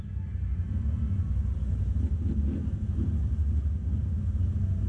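Low, steady vehicle engine rumble, heard from inside a vehicle's cabin.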